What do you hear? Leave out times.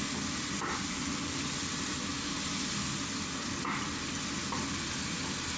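Diced meatloaf sautéing with onion, garlic and tomato in a nonstick frying pan: a steady sizzle while a wooden spatula stirs it, knocking sharply against the pan a few times.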